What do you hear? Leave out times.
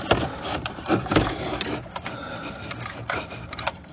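Scattered small clicks and rubbing of a wire being fed by hand through a small drilled hole in plastic interior trim.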